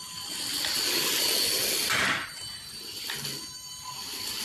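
A WLtoys 2307 1:32-scale RC car's electric motor whining and its tyres rolling on a wooden floor, getting louder over the first two seconds as it picks up speed. A sharp knock about two seconds in is the loudest sound.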